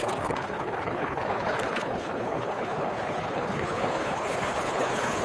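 Loud, steady wind rushing onto the microphone through the open window of a moving car, over the car's road noise.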